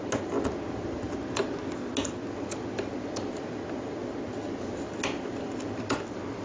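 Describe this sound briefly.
Light, irregular clicks and taps of a plastic hook and rubber bands against the clear plastic pegs of a rubber-band loom, about a dozen scattered through the stretch, over a steady low hum.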